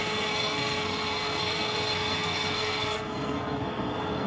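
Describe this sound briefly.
Metal lathe running with a steady whine while a twist drill in the tailstock bores the centre of a cast flywheel.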